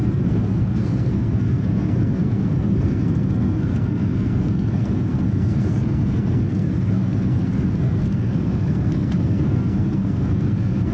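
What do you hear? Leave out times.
Steady low roar inside the passenger cabin of a Boeing 787-8 climbing out after takeoff: the Rolls-Royce Trent 1000 engines and the airflow over the fuselage, even in level, with no changes.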